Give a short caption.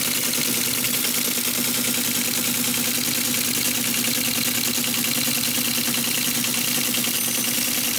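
Teletype Model 33 KSR printing a file directory listing sent from the computer at 110 baud: a fast, even clatter of the typing unit over the steady hum of its motor.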